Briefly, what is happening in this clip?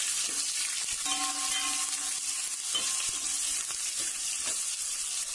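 Sliced onions, curry leaves and garlic sizzling in hot oil in a stainless steel pot while being sautéed, with a steady frying hiss. A steel ladle stirs them, scraping and knocking against the pot several times.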